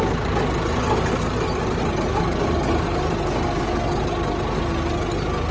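A tractor's diesel engine running steadily as it drives slowly, heard up close from the driver's seat: an even, fast engine beat with no change in speed.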